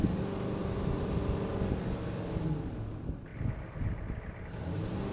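GM 6.5-litre turbo diesel V8 revved hard in neutral. It climbs and holds high revs for a few seconds, drops back toward idle about two and a half seconds in, then revs up again near the end. The owner takes it for a healthy, strong-running engine.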